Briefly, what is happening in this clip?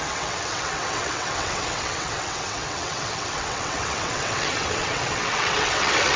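Christ GENIUS C160 rollover car wash running through its wash program.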